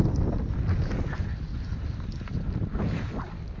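Wind buffeting a ski-pole-mounted camera's microphone during a downhill ski run, a steady low rumble, with skis sliding over soft fresh snow rather than scraping on ice.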